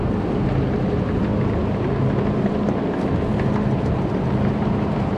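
A steady machine hum with a low drone and an even rushing noise, and a few faint ticks.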